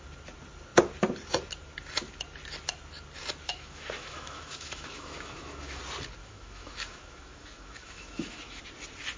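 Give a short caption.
Carving knife slicing small slivers from a basswood figure: scattered short scraping cuts and clicks.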